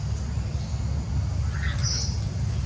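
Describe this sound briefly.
Outdoor forest ambience: scattered short, high-pitched bird chirps over a steady low rumble.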